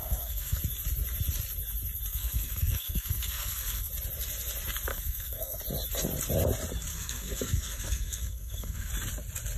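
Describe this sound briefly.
Bushpigs foraging in dry leaf litter and undergrowth, with a few short grunts and rustles.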